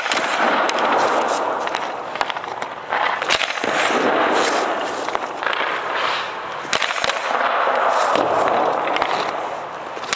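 Ice skates scraping and carving on rink ice, swelling and fading as players skate in. Several sharp cracks come through it: sticks striking pucks, and pucks hitting the goalie's pads and the boards.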